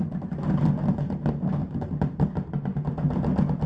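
Spray paint cans clattering and knocking against each other and the walls of a plastic storage tub as the tub is tipped and shaken, a fast continuous rattle that stops near the end.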